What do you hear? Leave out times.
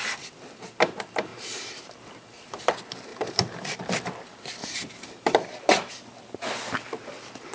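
Hand tools and fingers working plastic engine-bay parts loose: irregular clicks, knocks and scraping as the clip and fasteners of the plastic sound tube are pried and pulled.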